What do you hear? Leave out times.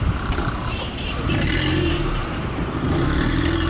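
A car engine running, its pitch shifting slowly.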